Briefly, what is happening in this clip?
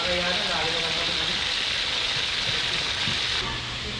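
Mudfish (snakehead) steaks frying in hot oil in a wok.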